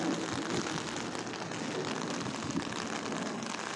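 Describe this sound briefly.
Heavy torrential rain pouring steadily onto a paved street, sidewalk and lawn.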